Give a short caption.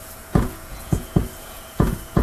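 Hands rubbing, patting and pressing seasoning into a rack of ribs on a metal sheet pan.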